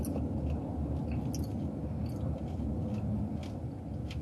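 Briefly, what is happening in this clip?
A person chewing a mouthful of soft food with the mouth closed: small, scattered wet clicks over a steady low rumble inside a car.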